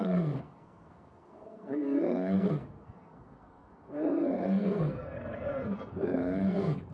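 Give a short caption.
Two male lions roaring.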